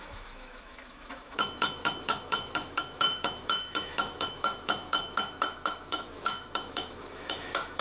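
Small hammer rapidly tapping a cotter pin into the hole through a propeller's castle nut and shaft: light metal-on-metal taps, about four to five a second, each with a short metallic ring. The tapping starts about one and a half seconds in, with a brief pause near the end.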